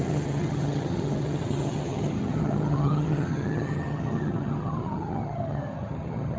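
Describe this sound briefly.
Steady heavy motorway traffic noise.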